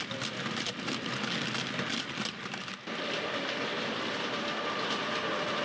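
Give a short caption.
7mm-scale model train: a diesel locomotive hauling a long rake of hopper wagons, the wheels clicking rapidly over the rail joints over a steady rolling rumble.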